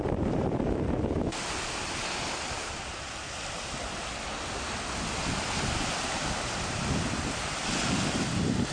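Wind rumbling on the microphone, which drops away suddenly about one and a half seconds in, leaving the steady hiss of small waves breaking on a sandy shore; the wind rumble comes back near the end.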